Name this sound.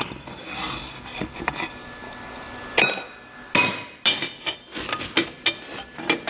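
tubing bender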